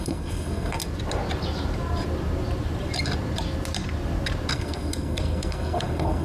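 Scattered sharp clicks and light rattles from a Bosch GST 8000 jigsaw being handled with its motor off, as its base plate is worked for the bevel tilt.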